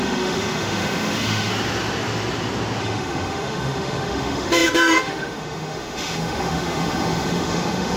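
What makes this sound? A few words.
tram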